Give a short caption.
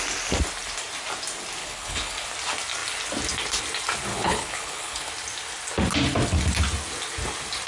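Fried eggs sizzling in hot oil in a non-stick pan, a steady crackle with many sharp pops, with a metal spoon nudging the eggs.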